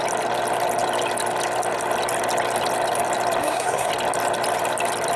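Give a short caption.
Aquarium filter and powerhead running: a steady rush of circulating water with a faint, even motor hum.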